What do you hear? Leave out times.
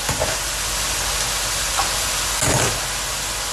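Steady sizzle of oil in a hot wok as cubes of overnight porridge cake are spooned in.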